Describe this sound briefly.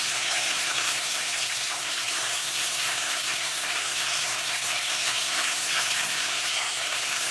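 Shrimp tempura deep-frying in a pan of hot oil: a steady, dense sizzling hiss.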